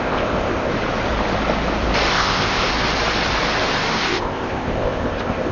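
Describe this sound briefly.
A mountain stream flowing steadily. The rushing changes abruptly in brightness a few times.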